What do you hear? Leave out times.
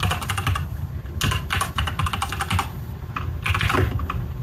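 Typing on a computer keyboard.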